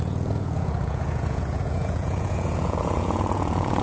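Harley-Davidson Dyna Low Rider's V-twin engine running steadily at low speed as the bike rolls slowly, heard from on the bike.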